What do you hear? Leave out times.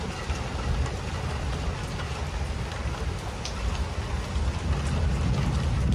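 Rain pouring down steadily in a summer storm.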